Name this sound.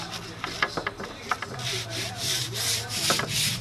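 scrub brush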